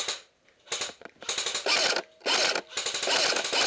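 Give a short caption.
Airsoft AK-74M replica firing bursts of full-auto, close to the gun-mounted microphone.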